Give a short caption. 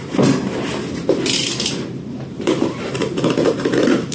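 Utility knife slitting packing tape on small cardboard boxes, with scratching, tapping and rustling of the cardboard as the boxes are handled.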